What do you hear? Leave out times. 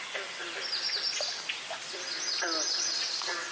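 Small birds singing and calling.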